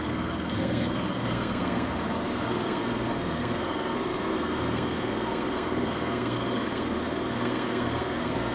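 Twin 3 hp belt-driven air compressor pumps and their electric motors running steadily under load, filling the tank, with a steady high whine that cuts out near the end.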